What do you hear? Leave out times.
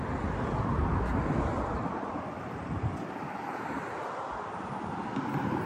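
Road traffic on a multi-lane city road: cars passing one after another with tyre and engine noise.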